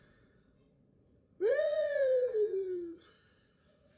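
One drawn-out vocal cry of about a second and a half from a high voice. It jumps up in pitch, then slides slowly down.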